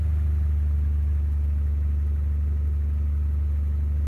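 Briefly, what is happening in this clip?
Stinson light aircraft's piston engine and propeller running steadily, heard from inside the cabin.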